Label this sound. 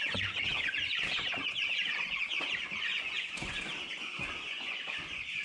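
chicks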